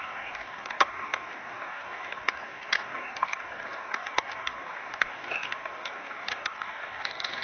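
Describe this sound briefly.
Light rain falling on lake water: a steady hiss with many scattered sharp ticks of individual drops.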